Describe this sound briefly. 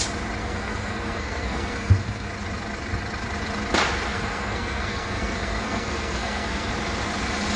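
City bus engine idling steadily at a stop.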